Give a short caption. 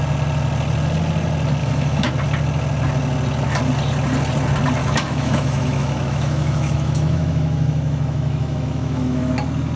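Excavator diesel engine running steadily, with irregular sharp knocks and cracks from concrete rubble being broken in a Baughans 18-inch hydraulic bucket crusher.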